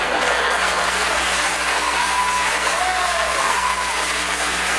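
Audience applauding steadily after a punchline, with a voice in the crowd calling out faintly about one and a half seconds in.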